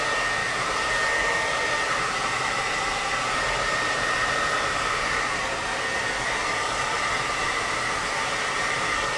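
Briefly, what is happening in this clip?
Handheld hair dryer blowing steadily, a rush of air with a high whine, while curly hair is dried.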